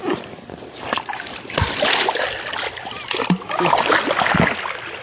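Water splashing and sloshing as a person paddles by hand through a pond on a rubber inner tube, with a couple of sharp knocks partway through.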